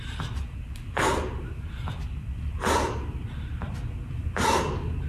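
A person breathing hard during squat reps, with a short forceful exhale about every second and a half to two seconds, three times. There is a faint steady hum underneath.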